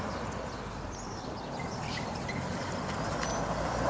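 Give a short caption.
Car engines revving up and down through tight turns on cobblestones.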